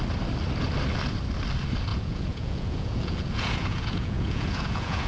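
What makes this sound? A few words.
wind noise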